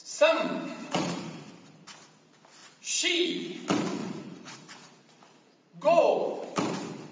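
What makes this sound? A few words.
footsteps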